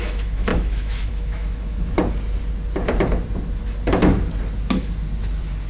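A framed sliding glass window knocking and clunking about six times against the metal wall panel as it is test-fitted into its cut opening, the loudest knock about four seconds in, over a steady low shop hum.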